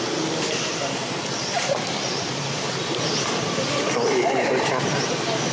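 A brief wavering vocal call, the loudest thing here, about four seconds in, over a steady outdoor background with faint high chirps recurring every second or two.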